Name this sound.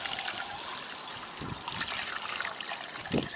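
pouring water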